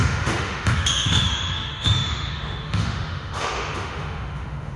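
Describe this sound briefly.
Basketballs bouncing and thumping on a hardwood gym floor during shooting practice, with short high sneaker squeaks, all echoing around a large gym.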